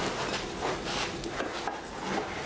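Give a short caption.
Steel rear axle bolt being pushed through a motorcycle swingarm, wheel spacers and hub: continuous metallic scraping and clinking with light knocks as the wheel is worked into line.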